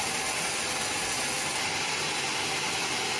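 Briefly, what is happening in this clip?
Band sawmill running, its blade cutting through a large log: a steady, unbroken mechanical noise with a faint constant tone.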